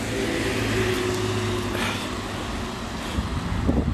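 Street traffic: a motor vehicle's engine running close by as a steady hum, over a background of road noise.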